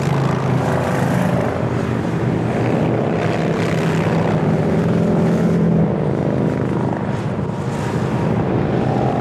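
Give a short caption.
A long column of motorcycles and trikes passing by on a highway. Their engines make a continuous drone that swells and eases as successive groups of bikes go by.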